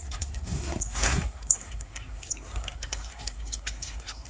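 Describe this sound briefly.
Birds at a backyard feeder: a few short, high chirps and a brief whistled note, with scattered faint clicks and taps, over a low steady rumble.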